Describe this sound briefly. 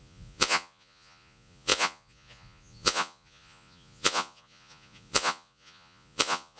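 High Standard Sport King .22 LR semi-automatic pistol firing ten shots.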